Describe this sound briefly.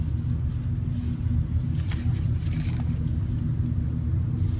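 Mixed-hair calligraphy brush dragging across rough, crisp bamboo-fibre gasenshi paper: a few faint dry scratchy swishes as strokes are made, over a steady low hum.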